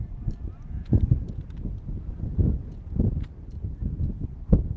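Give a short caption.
Baseball field ambience of faint distant voices and low rumble.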